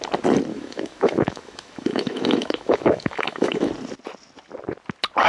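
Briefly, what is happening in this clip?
A man gulping canned beer: a run of swallows and small throat clicks one after another.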